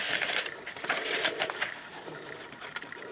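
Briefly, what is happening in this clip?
Paper journal pages being turned and handled: dry rustling with several sharp crinkles and flicks of stiff paper.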